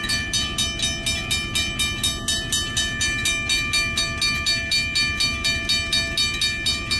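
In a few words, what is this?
crossing bell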